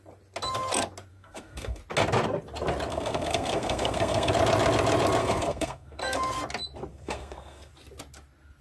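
Electric sewing machine stitching a short quarter-inch seam through pieces of quilting fabric, running steadily for about three and a half seconds, with scattered clicks of handling the machine before and after.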